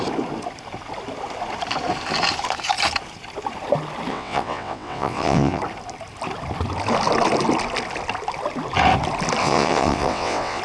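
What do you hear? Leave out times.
A canoe being paddled on calm water: repeated paddle strokes swishing and dripping.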